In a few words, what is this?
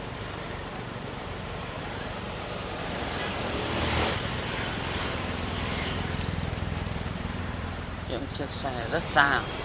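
street traffic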